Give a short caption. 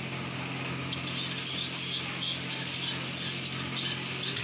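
Gas burner running steadily under a wok while noodles are tossed and stir-fried.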